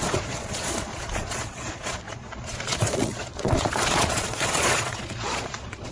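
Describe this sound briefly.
Packing paper and plastic wrapping rustling and crinkling as a new brake rotor is unwrapped from its cardboard box and handled.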